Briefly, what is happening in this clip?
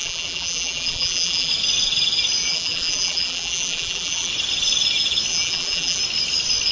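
A night chorus of insects, high-pitched chirps and buzzes repeating in several overlapping rhythms, swelling and dropping in loudness several times.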